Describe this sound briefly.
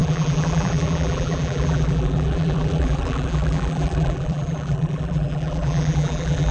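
Cummins ISX 600 hp straight-six diesel of a Kenworth W900L heard from inside the cab, running at road speed with a steady deep drone and tyre and road noise.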